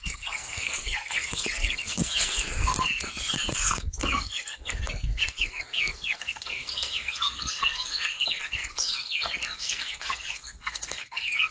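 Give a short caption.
A flock of chickens clucking while they feed, with many short, high calls running on throughout.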